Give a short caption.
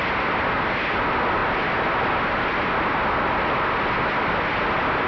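Mini Drak FPV racing quadcopter's motors and propellers running in fast flight, heard from its onboard camera: a loud, steady, noisy buzz with faint steady whine tones through it.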